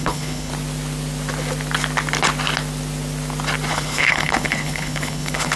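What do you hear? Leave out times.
A clear plastic pouch of mini markers being handled.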